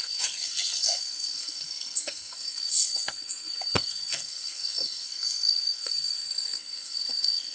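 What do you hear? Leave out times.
Steady high-pitched chorus of night insects such as crickets in tropical forest, with scattered clicks and rustles from a plastic bag, a metal pot and a cup being handled while rice is scooped.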